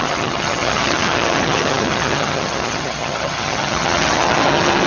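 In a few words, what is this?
ocean waves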